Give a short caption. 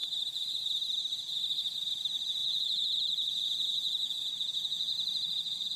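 Insects trilling in a continuous high-pitched chorus that never breaks, only swelling and dipping slightly in loudness now and then.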